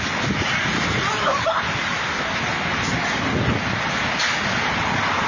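Tornado wind blowing as a loud, steady rushing roar, with gusts buffeting the microphone.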